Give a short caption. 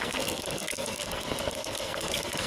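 Bicycle riding on a paved path, heard through a handlebar-mounted Cycliq Fly12 CE camera: steady tyre and wind rush with a constant hum, peppered with frequent small clicks and rattles from road vibration.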